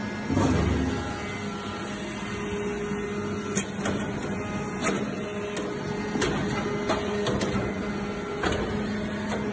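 Hydraulic copper-chip briquetting press running: a steady hum from its hydraulic power unit, with irregular sharp clicks and knocks and a heavier low surge about half a second in.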